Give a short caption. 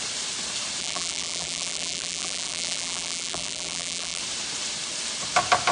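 Chicken sizzling in a frying pan, a steady faint hiss, with light scrapes of a wooden spatula fluffing cooked rice in a plastic steamer.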